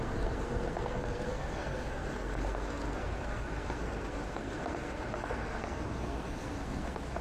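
Riding a bicycle along a paved street: a steady low rumble of wind and tyres, with scattered light clicks and rattles.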